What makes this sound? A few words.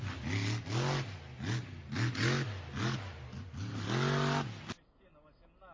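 buggy engine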